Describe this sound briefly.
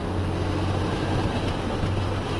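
Isuzu self-loader truck's diesel engine running as the truck drives, heard from inside the cab as a steady low drone with road noise.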